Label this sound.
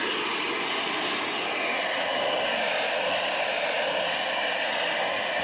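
vacuum cleaner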